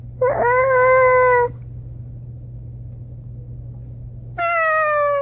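Two long calls, each about a second, traded back and forth as a blue-and-gold macaw and a person copy each other's calls. The first starts about half a second in and the second comes near the end, falling slightly in pitch, over a faint steady hum.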